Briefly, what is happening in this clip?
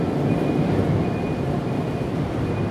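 Steady background rumble and hiss.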